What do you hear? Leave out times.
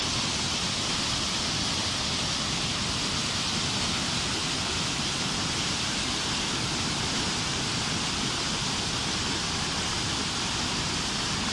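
River water pouring over a weir and churning through white-water rapids: a steady, unbroken rushing with no pauses.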